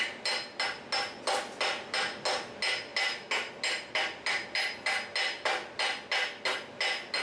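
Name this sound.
chipping hammer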